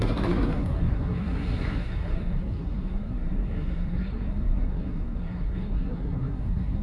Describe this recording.
station ambience at platform, 3rd level below ground. (Sony PCM D50, OKM2)